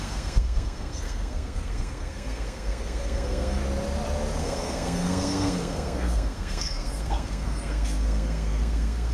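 Street traffic noise, with a car engine running nearby and faint voices in the background.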